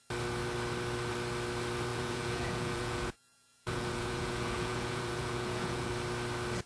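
Steady hiss with a constant electrical hum, which cuts out to dead silence three times: right at the start, about three seconds in, and again near the end, each time for about half a second.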